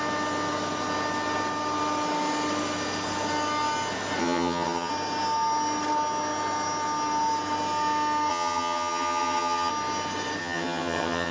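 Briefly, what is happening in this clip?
CNC router spindle milling 15 mm thick aluminium with a spiral cutter. It gives a steady machine whine made of several held tones that fade and come back as the cutter moves through the cut.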